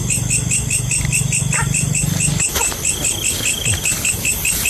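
Night chorus of calling insects and frogs, a fast, regular pulse of high chirps about five a second. Under it a low hum cuts off about halfway through, and there are a few faint knocks of handling.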